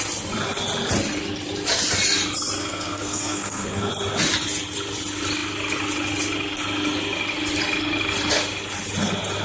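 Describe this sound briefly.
Paper plate making machine running: a steady hum with irregular clicks and clattering knocks throughout.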